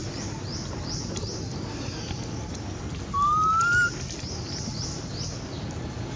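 Birds chirping steadily with short, repeated falling chirps over outdoor background noise. About three seconds in, a single rising whistle-like call lasting under a second stands out as the loudest sound.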